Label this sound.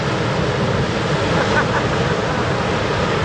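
ship horn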